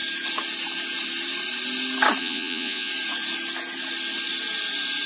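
Electric hot air brush running: the steady whir of its fan motor under a rush of blown air, with a low steady hum and a thin higher whine. It cuts off at the very end.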